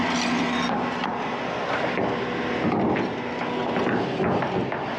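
Several irregular knocks and clunks of hard objects being handled, over the steady running of a heavy wrecker's diesel engine.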